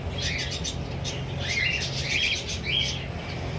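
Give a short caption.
Small cage birds chirping in quick, high bursts over a low background rumble.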